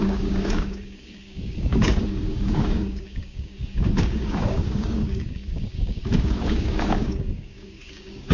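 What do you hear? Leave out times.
Dirt jump bike riding a jump line, heard from a microphone on the bike: tyres rumbling over hard-packed dirt with wind buffeting.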